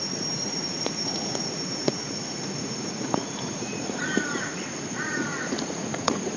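Steady high-pitched drone of insects, with a bird giving two short runs of falling chirps about four and five seconds in, and a few sharp clicks.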